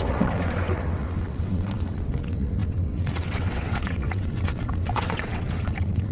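Hands squishing and sloshing wet sand-cement in a tub of water, then gritty crackles as a dry sand-cement block is crumbled and rubbed apart into the water. A steady low hum runs underneath.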